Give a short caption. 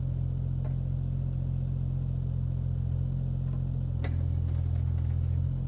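Mini excavator's diesel engine running steadily at one speed, with scattered sharp clicks and knocks over the drone.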